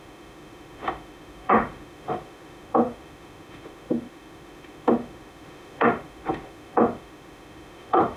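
Wooden heel blocks knocking against each other and against the neck blank as they are shifted into place for gluing: about ten short, hard wooden knocks, unevenly spaced, starting about a second in.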